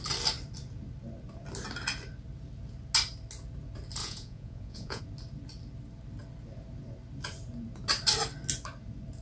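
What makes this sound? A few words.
pliers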